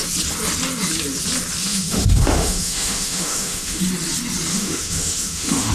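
Hand wet-sanding of primer on a car's body panel: a steady wet rubbing hiss of sandpaper on the soaked surface, with one thump about two seconds in.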